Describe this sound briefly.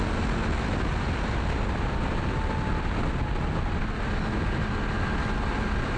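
Inline-four engine of a Kawasaki Z900 motorcycle running at highway speed under heavy wind noise on the microphone.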